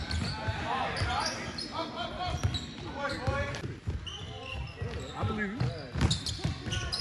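A basketball bouncing on a gym floor during play: repeated short, sharp bounces under people talking.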